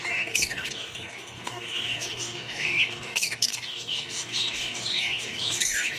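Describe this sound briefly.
A colony of Fischer's lovebirds chattering without pause, a dense mass of high chirps and squawks.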